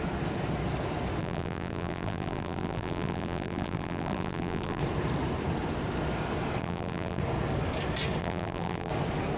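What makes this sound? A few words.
printing press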